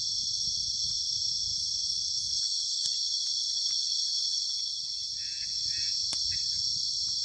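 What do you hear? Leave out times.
Night-time chorus of crickets: a steady high-pitched shrill.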